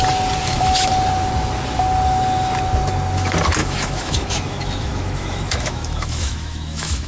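Pickup truck idling, heard from inside the cab, while a power window motor whines down, ending with a click about three seconds in. The engine's low rumble drops away near the end.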